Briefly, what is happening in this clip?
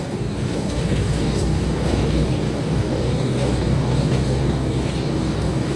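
A city bus's engine running as the bus drives, heard from inside the cabin, its note rising and falling, with a few sharp rattles and clicks from the bodywork.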